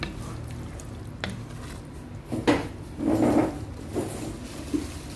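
Wooden spoon stirring oily cooked greens in a metal cooking pot, knocking against the pot a few times, with a longer scraping stir about three seconds in.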